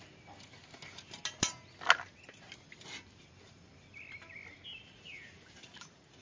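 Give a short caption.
A few sharp clinks and splashes from a steel bowl of water as cut vegetables are washed.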